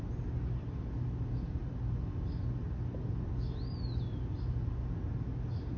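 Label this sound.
bird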